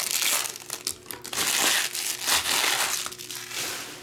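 Foil trading-card pack wrapper crinkling as it is handled and pulled open, in irregular bursts that die down near the end.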